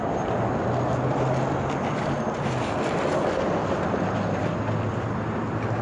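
Road traffic: a steady rush of passing vehicles with a low engine hum.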